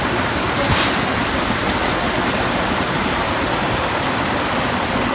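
Small garden waterfall splashing steadily down a rocky cascade.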